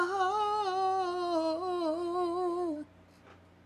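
A woman humming a cappella, holding one long note with a slight waver that drifts down a little and ends about three seconds in.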